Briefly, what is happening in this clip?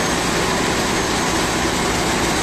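Steady, loud machinery din of a ship's engine room with diesel machinery running.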